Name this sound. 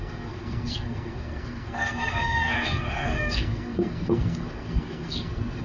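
rooster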